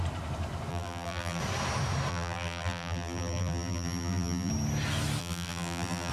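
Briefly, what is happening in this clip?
Mirage volcano show's eruption: a deep steady rumble.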